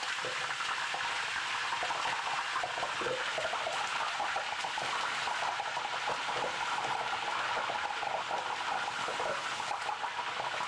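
Raw duck pieces sizzling in hot oil in a deep fryer basket, a loud steady sizzle with scattered crackles. The duck is being par-fried only until the meat firms up, not cooked through.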